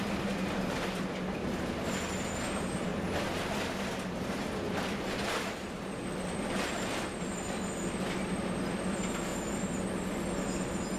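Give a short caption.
Cabin noise inside a 1998 Nova Bus RTS-06 diesel city bus: a steady low engine hum over a broad road-and-engine noise.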